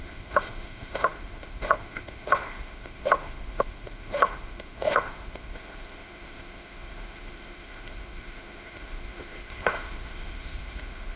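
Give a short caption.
Knife chopping on a cutting board.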